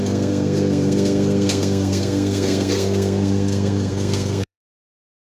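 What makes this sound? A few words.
lawn mower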